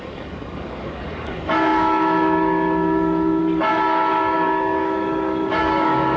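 Tower clock bell striking the hour, three slow strokes about two seconds apart, each ringing on with many overlapping tones; the first comes a little over a second in. Before it, a wash of noise swells gradually.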